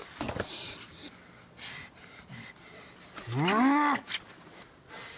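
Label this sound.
voice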